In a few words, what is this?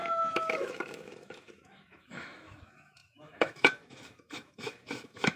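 rooster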